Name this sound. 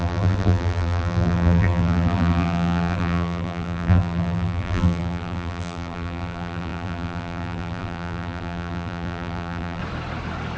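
truck engine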